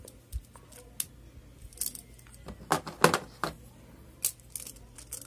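Small plastic Beyblade parts being handled and pressed together: a series of sharp plastic clicks and light knocks, the loudest few coming in quick succession about three seconds in.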